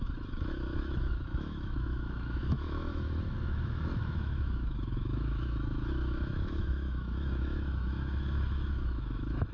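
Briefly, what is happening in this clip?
Dirt bike engine running steadily as it rides up a rocky dirt trail, with frequent sharp clatters and knocks from the bike's chassis and the stones under the tyres.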